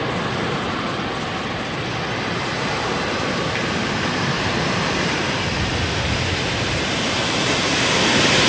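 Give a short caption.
Wind and heavy rain of a severe storm with a tornado passing nearby.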